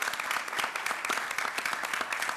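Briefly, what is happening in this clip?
Audience applauding steadily, many people clapping at once in a large hall.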